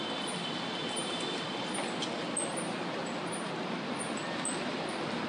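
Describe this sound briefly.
Mango tree leaves rustling in the wind, a steady hiss.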